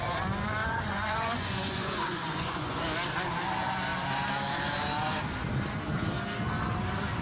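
Go-kart engine out on the circuit, its pitch climbing twice as the kart accelerates and dropping as it lifts off in between.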